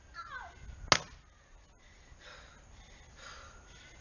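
A single sharp crack about a second in: a hand tool striking a laptop lying on the grass.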